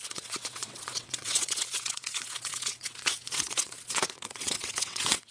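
Foil wrapper of a 2002 Bowman baseball card pack crinkling and tearing as it is pulled open by hand: a dense, irregular crackle that stops just before the end.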